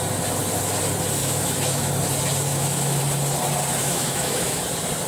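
Kitchen tap running into a steel sink while dishes are washed by hand, a steady hiss of water. A low steady hum sits underneath.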